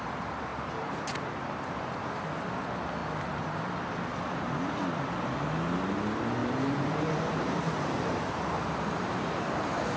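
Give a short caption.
Street traffic noise with trams passing and pulling in at a stop.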